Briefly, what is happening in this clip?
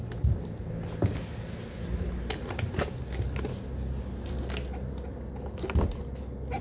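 An electric skateboard with 107mm urethane wheels creaking and knocking on its trucks as the rider rocks it hard from edge to edge on a wooden floor, testing for wheelbite. There are a few sharp knocks.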